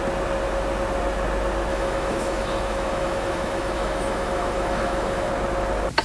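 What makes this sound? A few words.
pump motor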